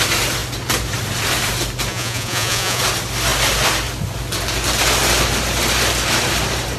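Disposable protective gown rustling and crinkling as it is torn off, rolled up and crumpled by gloved hands, in irregular swishes that die down near the end.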